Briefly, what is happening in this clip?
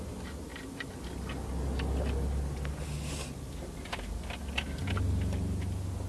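Inside a car cabin.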